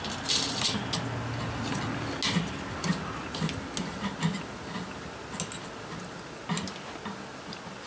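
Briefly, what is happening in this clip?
Scattered light clicks and ticks of small metal hardware being handled as a washer is fitted onto the bolt of a camera mount clamp.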